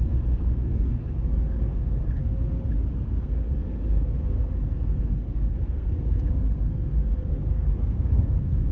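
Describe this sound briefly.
Road noise of a car driving at speed, heard from inside the cabin: a steady low rumble of tyres and engine, with a faint wavering whine over it.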